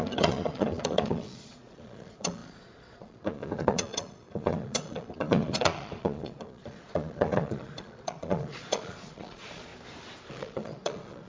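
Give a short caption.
Hand ratchet wrench clicking in quick runs, with irregular knocks and clanks of metal parts being handled.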